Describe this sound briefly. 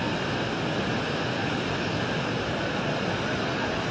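Flash-flooding river: a torrent of muddy floodwater rushing in a steady, unbroken noise.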